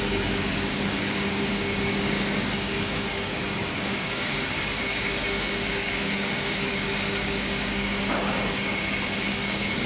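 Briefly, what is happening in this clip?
FİMAKSAN sawmill band saw machinery and carriage drives running with no cut under way: a steady whir with a constant low hum and a thin high whine, and a few faint knocks.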